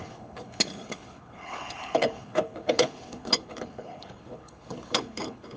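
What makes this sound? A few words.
ratchet wrench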